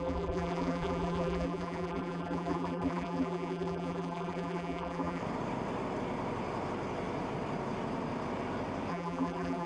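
State Railway of Thailand diesel locomotive running while standing at a station platform: a steady engine noise.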